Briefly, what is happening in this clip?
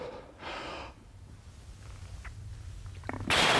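A man taking forceful bracing breaths under a loaded barbell during back squats.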